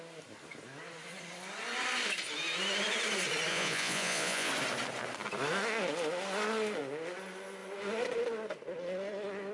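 Citroën C3 Rally2's turbocharged 1.6-litre four-cylinder rally engine revving, its note rising and dropping again and again with throttle and gear changes as the car passes at speed on gravel. Gravel spray hisses loudest in the middle, then the engine fades as the car drives away.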